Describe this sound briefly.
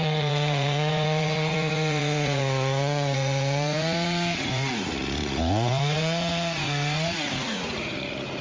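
Two-stroke chainsaw at full throttle cutting through stacked sawmill slab cutoffs, its pitch sagging a little under load.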